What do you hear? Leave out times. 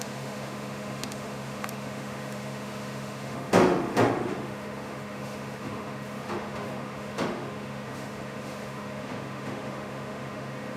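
Kitchen work sounds over a steady low appliance hum: scattered knocks and clatter of utensils and trays on a work surface.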